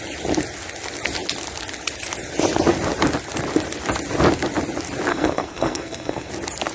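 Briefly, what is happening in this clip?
Light sleet pattering, with many scattered sharp ticks.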